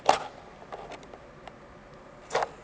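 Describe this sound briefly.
Thin clear PET plastic of a juice bottle clicking and crinkling as it is handled and worked.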